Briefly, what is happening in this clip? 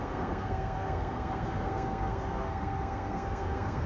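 Sotetsu 12000 series electric train running between stations, heard from inside motor car MoHa 12501: a steady rumble of wheels on rail with a steady high whine.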